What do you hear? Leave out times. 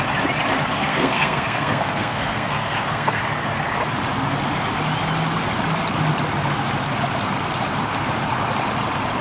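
Water trickling and flowing steadily through a shallow rocky stream as an RC rock crawler wades through it, with a faint low hum that comes and goes.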